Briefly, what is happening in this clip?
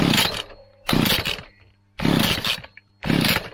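Petrol brushcutter being pull-started.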